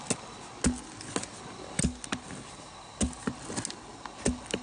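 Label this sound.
hand tool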